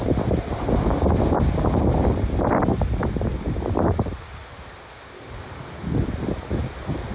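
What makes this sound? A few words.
wind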